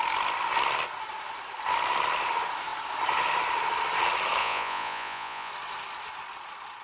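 A loud, hissy mechanical rattle with a steady whine running through it. It eases off about a second in, comes back under a second later, and fades slowly near the end.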